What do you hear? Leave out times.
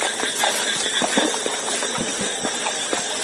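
A steady high-pitched chorus of night insects, with scattered faint clicks and rustles from live crabs and the woven plastic sack they are being dropped into.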